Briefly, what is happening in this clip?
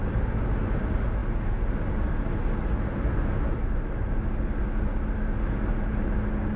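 Steady running noise of a car on a highway, engine and tyre hum.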